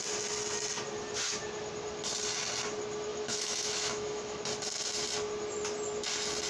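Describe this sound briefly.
Electric arc welding on a steel frame.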